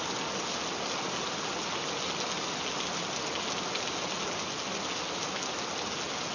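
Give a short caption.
Heavy rain falling steadily: a dense, even hiss of drops that holds at the same level throughout.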